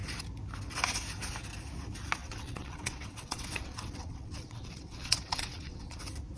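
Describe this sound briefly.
A sheet of origami paper being folded and creased by hand: faint rustling with scattered sharp crackles as folds are pressed.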